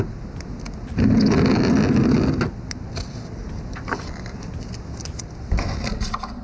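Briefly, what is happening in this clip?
Handling noise of a foil-wrapped chocolate bar and its cardboard box: small clicks, scrapes and crinkles as the bar is slid out.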